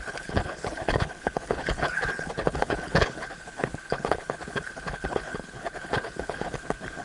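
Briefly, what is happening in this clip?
Mountain bike ridden fast over rough forest singletrack: irregular clatter and knocks of the frame, chain and wheels over roots and bumps, over a rumble of tyre noise. A steady high whine runs underneath.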